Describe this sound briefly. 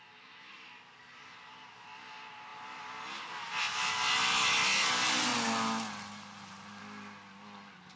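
Rally car engines at full throttle on a gravel stage, with gravel and tyre noise.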